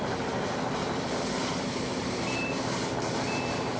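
Fire apparatus engine and pump running steadily at a working fire, a continuous low drone mixed with the rushing hiss of hose streams. Two brief faint high tones sound in the second half.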